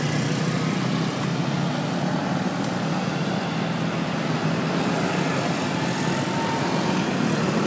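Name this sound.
traffic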